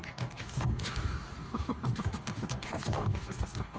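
Puppy's paws scrabbling and sliding on a plastic playground slide: a quick, irregular clatter of knocks and clicks, with a brief squeak a little after a second in.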